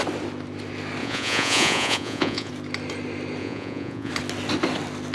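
Light metallic clinks and knocks, with a short scraping rub about a second in, as a V-belt is worked by gloved hands over the grooved accessory pulleys of a Volvo 940 engine. A steady low hum runs underneath.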